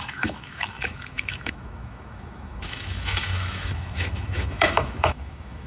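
Liquid poured into a glass bowl of chopped vegetables, with small splashes and clicks; then a hiss and two sharp metal clacks as tongs and a spatula lift a roast off grill grates.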